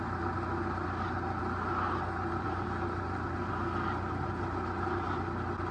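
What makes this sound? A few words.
sawmill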